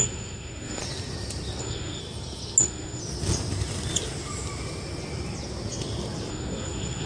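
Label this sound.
rooster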